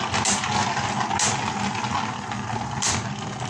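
Two Beyblade spinning tops, Winning Valkyrie and Kerbeus, whirring on a metal arena floor with a steady hiss, broken by three sharp clicks.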